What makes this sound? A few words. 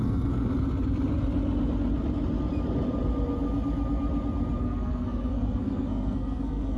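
fire truck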